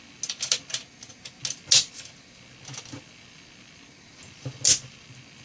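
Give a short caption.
Sharp clicks and clacks of metal rifle parts and the folding stock adapter being handled and fitted, with three louder snaps.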